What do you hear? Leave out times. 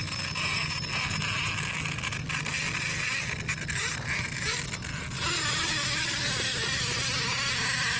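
Electric drivetrain of an Axial RBX10 Ryft RC rock bouncer, its brushless motor and gears whining as the truck crawls over sand and rock. The whine wavers up and down with the throttle.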